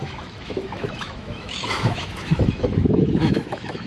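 Rowing-boat oars dipping and splashing in lake water, with scattered knocks and a louder splash-like burst about two seconds in.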